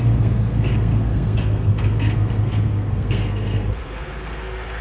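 Pickup truck engine pulling a log-loaded flatbed trailer away, a steady low drone that drops off about four seconds in as the truck moves out of sight, with a few faint clicks.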